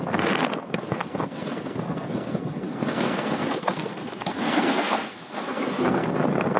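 Snowboard sliding fast down a snow slope: the board's edge scraping and hissing on the snow, swelling loud several times as it carves, mixed with wind rushing over the phone's microphone.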